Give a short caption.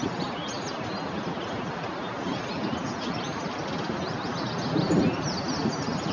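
Small birds singing in quick, high chirps over a steady rush of wind moving through vegetation.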